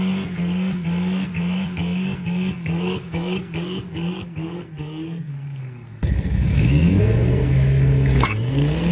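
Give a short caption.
Drag-racing mini pickup truck engines revving hard. First an engine is held at high revs with a fast stutter. After a cut, an engine pulls away with its revs rising and dropping at each gear change.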